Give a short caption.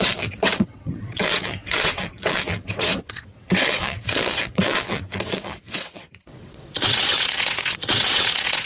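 Slime being kneaded and squeezed by hand.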